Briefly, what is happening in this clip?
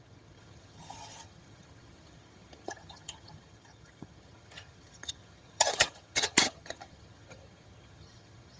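Sharp metallic clinks and knocks from a small aluminium camping kettle being handled and set down on a steel mesh table.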